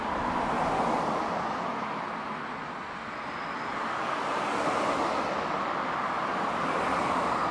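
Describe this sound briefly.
Twin jet engines of a Boeing 777-300 airliner at takeoff thrust.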